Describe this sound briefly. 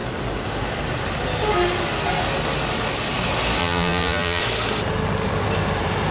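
Heavy rain with road traffic on a flooded road: auto-rickshaw and truck engines and tyres swishing through standing water over a steady hiss of rain.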